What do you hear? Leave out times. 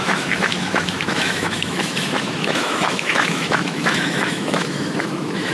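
Brisk footsteps on asphalt pavement.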